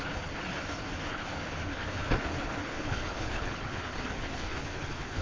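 DJI FPV drone on Ethix P4 propellers fitted with aftermarket prop adapters, hovering: a steady whir of the propellers with a thin high motor whine that steps up in pitch a little over half a second in. A single sharp knock comes a little before the middle.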